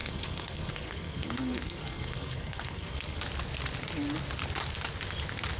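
Water drops pattering irregularly, a few sharp ticks a second, over a steady low rumble of wet woodland.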